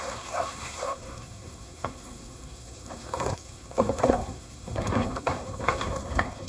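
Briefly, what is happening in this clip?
Food frying and sizzling in a pan while it is stirred, with a utensil knocking and scraping against the pan at irregular intervals.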